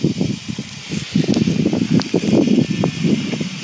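Irregular rustling and buffeting from wind and handling on a handheld camera's microphone, in short uneven bursts.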